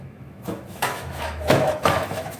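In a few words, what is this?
knocks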